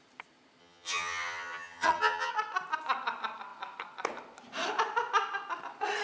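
A person laughing in a long run of quick, repeated bursts, starting about one and a half seconds in after a breathy intake of voice.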